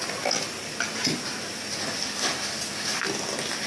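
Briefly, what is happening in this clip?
Pokémon trading cards being handled: a few faint, short clicks and taps at irregular intervals.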